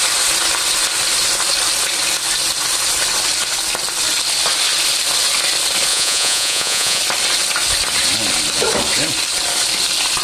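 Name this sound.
frying chicken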